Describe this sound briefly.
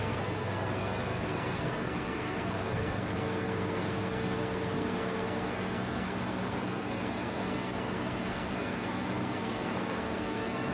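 KraussMaffei CX injection moulding machines running.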